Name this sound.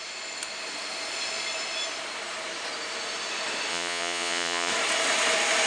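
passenger train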